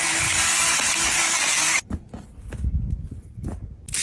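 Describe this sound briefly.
Seasoning shaken from a spice container over a raw filet mignon on a plastic cutting board.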